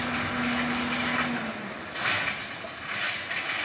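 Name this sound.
dump truck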